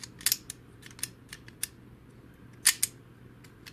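Spring-loaded plastic lever from an HP DeskJet 2130's mechanism being worked back and forth by hand, giving a series of sharp plastic clicks and snaps, loudest at the start, about half a second in and near three seconds in. The lever sticks a little as it moves.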